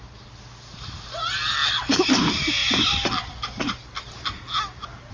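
High, wheezing laughter with shrieks, starting about one and a half seconds in and loudest just after two seconds, then dying away into a few short sounds.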